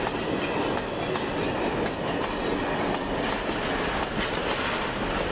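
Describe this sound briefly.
Container wagons of a freight train rolling past, their wheels clattering steadily over the rail joints.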